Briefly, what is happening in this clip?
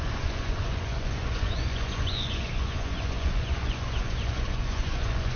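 Steady low background hum with a faint constant high whine.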